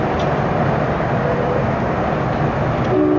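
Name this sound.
train horn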